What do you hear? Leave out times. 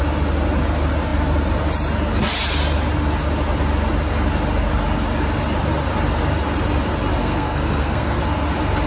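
Steady low hum of a stationary C151A metro train car's onboard equipment.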